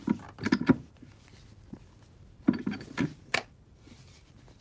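Bench vise being screwed in to press a ball bearing into the big-end of an oilless air-compressor piston's connecting rod, using a socket on the outer race. Short creaks and clicks come in two bursts, one in the first second and another around three seconds in, as the bearing goes into the bore.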